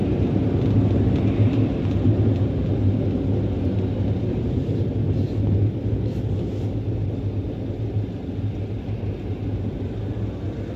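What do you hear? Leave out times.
Street traffic.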